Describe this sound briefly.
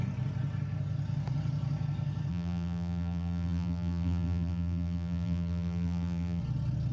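Toyota JZ-series inline-six swapped into a Fox-body Mustang fires on the first try after sitting unstarted for over a month.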